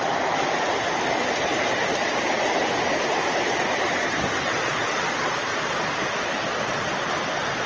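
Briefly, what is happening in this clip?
Heavy tropical rain pouring down steadily.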